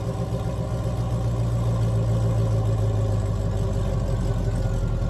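C5 Corvette's 5.7-litre LS V8 on a stock cam, idling steadily through new Speed Engineering long-tube headers and stock mufflers, heard at the quad exhaust tips.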